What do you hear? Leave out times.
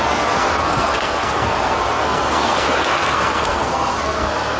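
Small Black Sea waves breaking and washing over the shallows.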